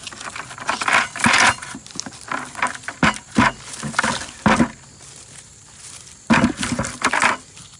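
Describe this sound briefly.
Dry sweet potato vines and weeds rustling and soil scraping as sweet potatoes are dug and pulled up by hand, close to the microphone, in irregular bursts of crackling with short pauses between.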